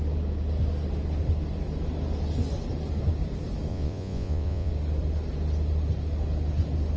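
Indian Railways passenger coaches rolling slowly past along a platform as the train pulls into the station, with a steady low hum and an even rumble.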